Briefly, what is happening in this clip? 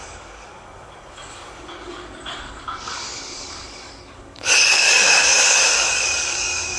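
A woman breathing slowly and deeply and audibly during a core exercise.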